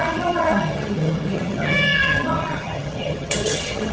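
A cat crying from inside its travel carrier: two drawn-out, wavering meows, the second louder, around the middle. It is the distress cry of a cat that hates being in its carrier. A brief clatter follows near the end.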